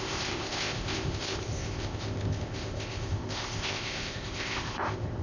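Clear plastic bag crinkling and rustling as a ball of flour dough is handled and pulled out of it, stopping about four and a half seconds in with a single thump as the dough is set down on the cutting board.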